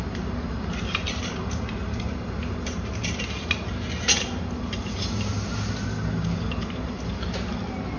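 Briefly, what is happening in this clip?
Scattered clicks and knocks from handling a fan's small plastic rotary speed-control box and turning its knob while it is being rewired, over a steady low hum.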